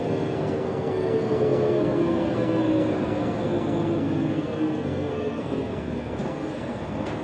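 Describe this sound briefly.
Interior of a 2006 New Flyer D40LFR diesel bus, with a Cummins ISM engine and Voith D864.3E transmission, under way.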